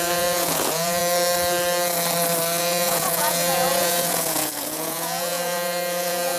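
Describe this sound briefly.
String trimmer running at full speed with a steady high whine.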